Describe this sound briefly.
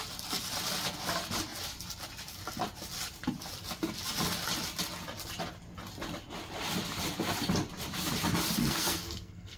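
Plastic bag and cardboard packaging rustling and crinkling as a boxed bird feeder is unwrapped by hand, in irregular handfuls.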